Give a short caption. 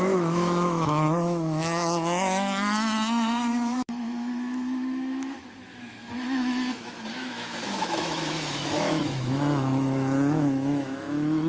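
Rally cars driving a tarmac stage at speed: engines revving hard and dropping repeatedly through gear changes and braking, in several separate passes cut together.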